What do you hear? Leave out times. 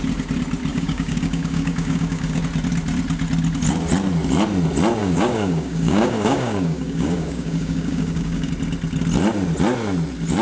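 Vintage Japanese motorcycle engine idling.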